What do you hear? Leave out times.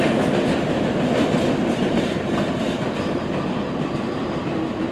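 Empty grain hopper cars of a freight train rolling past, wheels clicking over the rail joints, the sound fading as the last cars move away.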